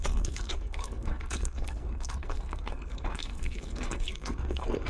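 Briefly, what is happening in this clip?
Close-miked eating of a whole rotisserie chicken.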